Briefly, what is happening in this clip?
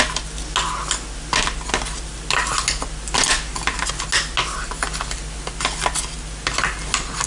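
Packaging of a colored pencil set being opened and handled: irregular light clicks and taps with some faint rustling.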